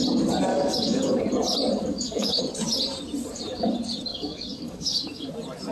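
Small birds chirping in quick, repeated short calls over a low background rumble, growing somewhat quieter toward the end.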